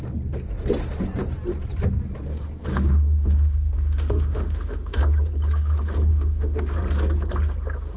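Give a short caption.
An Optimist sailing dinghy under way: water splashing and slapping against the hull, and a deep, uneven wind rumble on the microphone that drops out briefly now and then.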